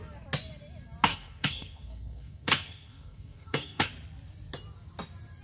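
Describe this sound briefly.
Repeated chopping blows of a hand tool biting into the wood of a fallen amate (fig) tree: about a dozen sharp strikes at an uneven pace, sometimes two in quick succession, each with a brief ring.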